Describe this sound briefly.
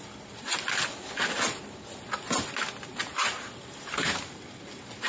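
Skunk scratching and rustling about inside a box as it hunts crickets: irregular short scrapes and rustles, a few louder scrabbles among quieter ones.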